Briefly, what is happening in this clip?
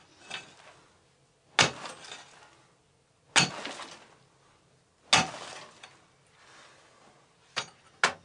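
A pick striking the packed, stony earth of a cabin floor.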